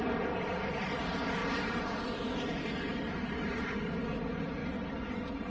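Aircraft engine running with a steady drone, fairly loud and holding an even pitch.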